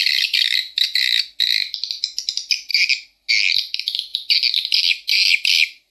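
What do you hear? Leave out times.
A recording of swiftlet calls played through an Audax horn tweeter.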